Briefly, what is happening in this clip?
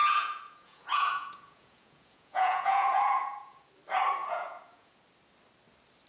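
Four-week-old Miniature Schnauzer puppy barking in high-pitched yaps, repeatedly, in short runs of two or three with pauses between.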